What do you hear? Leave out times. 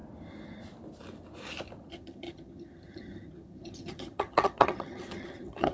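Hands handling small parts on a tabletop.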